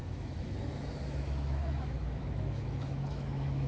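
A motor vehicle's engine running steadily with a low hum; a deeper rumble swells for a second or two in the middle.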